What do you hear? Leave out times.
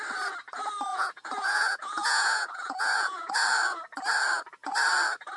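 White-breasted waterhen calling.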